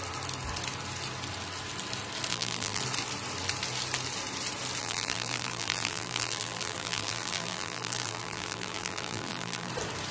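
Rice and garlic frying in a stainless steel wok: a steady sizzle full of fine crackles, with a faint low hum underneath in the first half.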